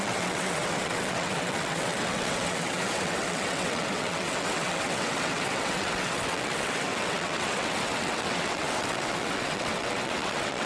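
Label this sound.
ocean surf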